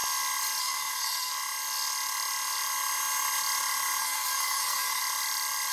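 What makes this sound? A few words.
line boring machine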